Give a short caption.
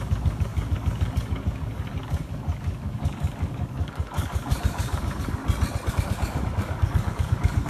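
Long-tail boat's engine running steadily with an even chugging beat, heard from on board.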